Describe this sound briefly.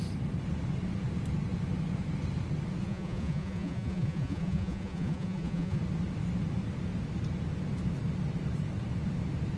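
Steady low rumble inside an airplane cabin in flight, even and unbroken.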